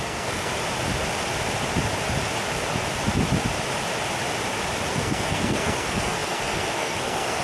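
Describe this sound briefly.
Shallow stream babbling steadily over a riffle, with a few brief low rumbles of wind on the microphone.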